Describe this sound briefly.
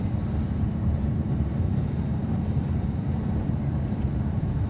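Intercity coach bus cruising on an expressway, heard inside the passenger cabin: a steady low drone of engine and road rumble.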